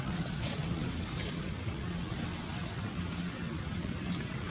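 A small bird chirping short, high notes about four times, over a steady low hum and outdoor background noise.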